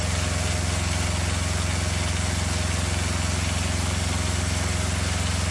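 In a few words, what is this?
diesel engine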